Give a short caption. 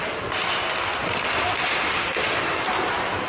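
Ice hockey play.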